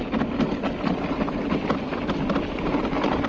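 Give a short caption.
Mountain bike riding along an off-road trail: tyres rolling over the rough surface, the bike rattling and wind rumbling on the microphone, with a steady hum underneath.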